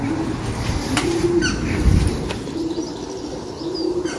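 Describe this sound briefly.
Pigeons cooing.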